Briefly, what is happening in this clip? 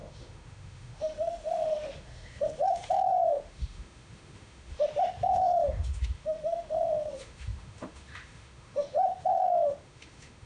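Caged decoy spotted dove cooing repeatedly.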